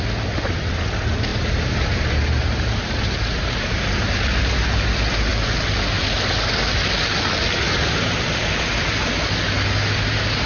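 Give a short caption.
Steady outdoor street noise in wet snow.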